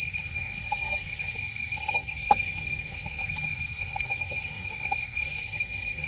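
Steady, high-pitched chorus of insects droning without a break, with a few faint short chirps in the first half and a single sharp click a little over two seconds in.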